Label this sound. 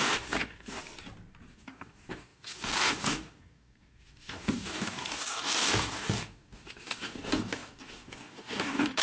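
newspaper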